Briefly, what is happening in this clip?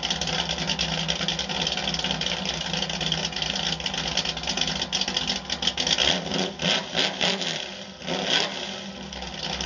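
Ford F100 pickup's engine idling through a freshly built dual exhaust with Black Widow Widow Maker 10 mufflers and a stainless X-pipe, just after starting. The idle holds steady.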